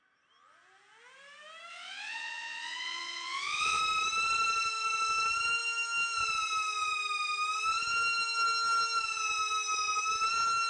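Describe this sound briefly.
An RC car's four counter-rotating propellers whining down to a brief stop.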